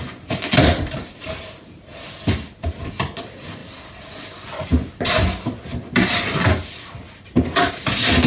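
Cardboard shipping box being opened: two sharp rips as the tear strip comes away, the second about half a second in, then the cardboard lid and flaps scraping and rubbing as they are lifted and folded open.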